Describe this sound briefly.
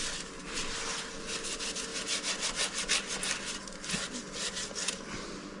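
A cloth rubbing and wiping over the glass panels and metal edging of a stained-glass light shade in repeated short strokes, scrubbing off old kitchen grease and grime.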